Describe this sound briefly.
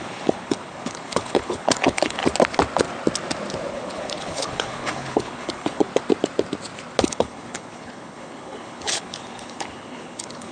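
Chunky high-heeled platform booties stepping and hopping on concrete pavement: clusters of quick sharp heel clicks and scuffs with short pauses between them.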